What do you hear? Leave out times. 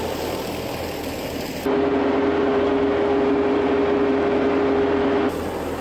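A TYM compact tractor's diesel engine running under load, pulling a RhinoAg TS10 flexwing rotary cutter through tall Johnson grass: a steady machine drone with a constant hum from the cutter. The sound jumps abruptly in level and tone several times as the shots cut between camera positions.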